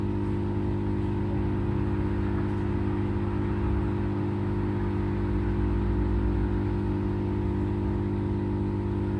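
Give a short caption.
Steady low electrical hum with a few evenly spaced overtones over a faint hiss, unchanging throughout.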